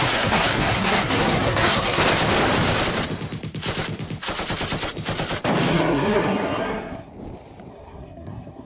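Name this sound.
gunfire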